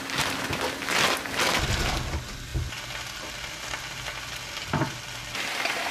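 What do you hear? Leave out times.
Sliced red onions sizzling in a frying pan as they are stirred.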